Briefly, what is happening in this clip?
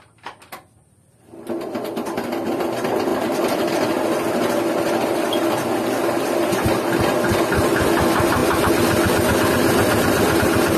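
Jiangdong 8 hp single-cylinder diesel engine being started.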